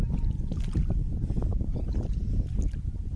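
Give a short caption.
Wind buffeting the microphone as a loud, uneven low rumble, with faint wet squelches of hands digging in soft tidal mud.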